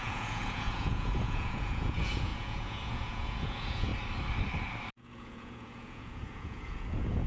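Road traffic passing on a paved highway, mixed with wind rumbling on the microphone. The sound cuts out abruptly just over halfway through, then swells again near the end as another vehicle approaches.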